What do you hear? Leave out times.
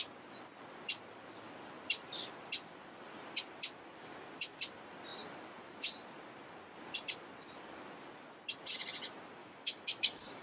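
Eurasian wren nestlings in the nest giving high, thin begging cheeps.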